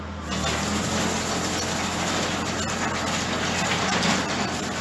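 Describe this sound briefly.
Loader engine running with an IEP Bale Commander bale shredder working, shredding and spreading straw.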